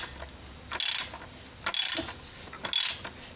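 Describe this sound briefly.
Hand ratchet turning a 24 mm socket on an extension, tightening a cartridge oil filter cap: a few light ticks.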